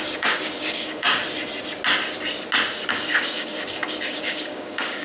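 Chalk writing on a chalkboard: irregular sharp taps as the chalk meets the board, with short scratchy strokes between them.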